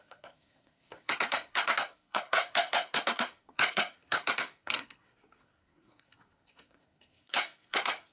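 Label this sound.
angle grinder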